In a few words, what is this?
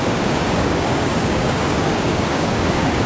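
river rapids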